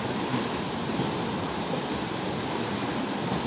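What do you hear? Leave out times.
Wave pool's artificial waves churning and breaking: a steady rush of water.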